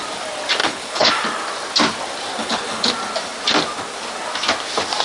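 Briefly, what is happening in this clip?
White plastic tilt-out storage compartments being flipped open and pushed shut by hand, making a run of irregular light clicks and knocks.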